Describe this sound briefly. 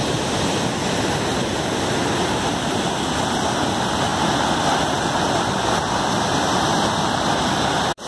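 Canal water rushing and churning in whitewater as it pours past a bridge's stepped stone piers.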